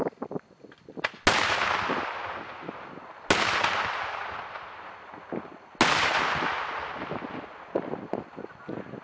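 Daytime fireworks: three loud, single firework bangs about two seconds apart, each followed by a long rolling echo, with scattered crackling pops before and after them.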